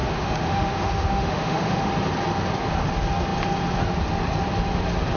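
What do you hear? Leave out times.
Steady low mechanical rumble with a constant hum.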